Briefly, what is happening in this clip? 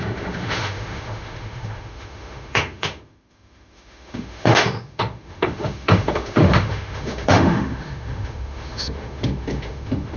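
Workshop sounds.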